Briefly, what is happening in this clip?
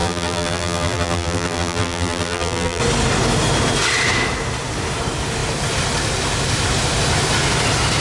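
N&W 611, a J-class 4-8-4 steam locomotive, working slowly and hard to move a heavy excursion train.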